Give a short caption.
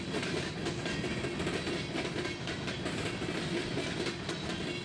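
Empty open-top coal cars of a freight train rolling past. Their steel wheels make a steady rumble and clatter on the rails, with a dense clickety-clack that does not let up.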